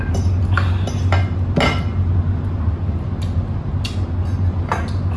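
Spoons and forks clinking and scraping against ceramic plates as two people eat, in scattered short clicks with one louder clink about one and a half seconds in. A steady low hum runs underneath.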